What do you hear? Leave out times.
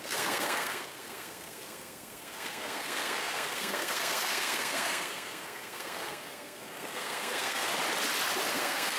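Small waves breaking on a pebble beach.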